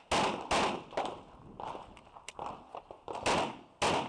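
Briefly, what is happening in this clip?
Rapid 9mm pistol fire from a Glock 34.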